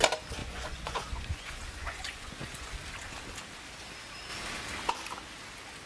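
Wet raw chicken pieces being lifted by hand and dropped into a stainless steel colander: scattered soft wet slaps and light clicks, with one sharper knock on the metal about four and a half seconds in.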